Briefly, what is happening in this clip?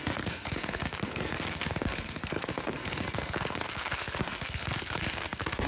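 A multi-shot firework cake firing from the ground. It starts as a dense, rapid barrage of launches and crackling bursts.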